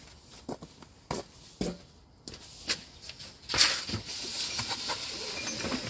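Scattered knocks and clicks of hands-on work on a car's front suspension and drive shaft, a few single hits at first, then busier handling noise with small knocks from about three and a half seconds in.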